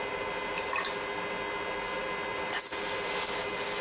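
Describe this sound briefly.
Electrophoresis buffer trickling faintly from a plastic measuring cylinder into a gel tank.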